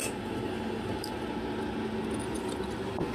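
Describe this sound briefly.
A cockatoo playing inside a fabric teepee: scattered sharp clicks and knocks with bursts of scratchy rustling, as the bird handles toys and moves about on the fabric.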